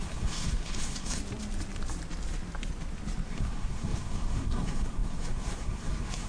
Teriberka, Murmansk district, Sekretarskoe Lake, Russia - Reflections of Rocks Water Voice
Dead quiet place at the Sekretarskoe Lake near the Barents Sea. Insects attack. Unusual acoustic reflections in unusualy silent place.
Recorded with Tereza Mic System - Zoom F6